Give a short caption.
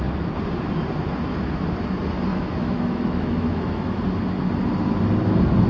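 Steady road and engine noise inside a moving car's cabin, a continuous low hum.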